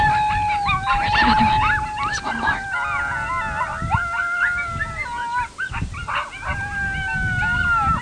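A group of coyotes howling and yipping: several voices overlap in long wavering howls broken by short rising yips.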